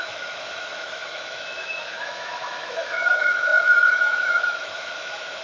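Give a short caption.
Handheld embossing heat tool running, drying an inked card: a steady fan whir with a whine that swells and fades several times as it moves over the card.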